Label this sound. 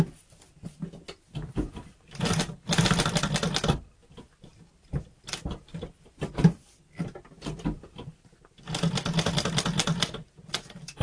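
sewing machine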